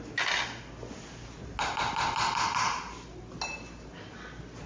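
Kitchen utensil clinking against a large stainless-steel mixing tray. One sharp clink, then about a second later a quick run of about six ringing taps on the metal.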